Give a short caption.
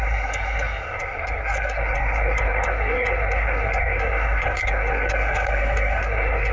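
Icom IC-706 HF transceiver receiving on the 20-metre band in upper sideband: a steady hiss of band noise from its speaker, with the highs cut off by the receive filter and faint steady whistles of weak carriers in it.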